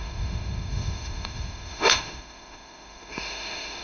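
A 52-degree wedge striking a golf ball on a full swing: a single sharp click about two seconds in.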